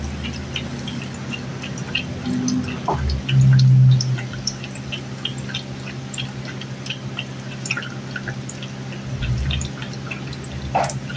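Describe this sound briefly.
A cat lapping water from an electric pet drinking fountain.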